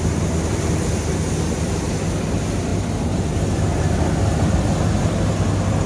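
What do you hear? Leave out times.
Old Allis-Chalmers combine harvester running steadily as it harvests wheat: its diesel engine drones, with the noise of the threshing machinery over it.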